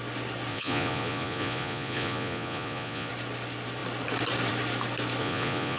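Cheetos Cheddar Jalapeño popcorn being bitten and chewed close to the microphone: a few crisp crunches, the sharpest about half a second in and a cluster of them over the last three seconds, over a faint steady hum.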